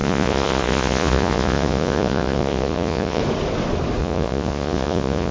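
Wind buffeting the microphone over choppy open water, with waves washing and slapping steadily. A few faint short chirps rise above the rush now and then.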